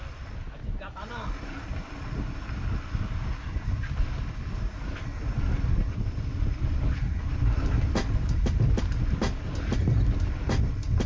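Mountain bike rolling down a dirt singletrack: a steady low rumble of tyres and wind buffeting the camera microphone, with the chain and frame rattling and clicking over bumps, the knocks growing busier and louder from about halfway.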